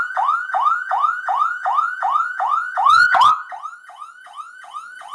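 Small 12-volt alarm siren wailing in fast repeating rising sweeps, about three and a half a second. A loud clatter of handling comes about three seconds in, after which the siren sounds quieter.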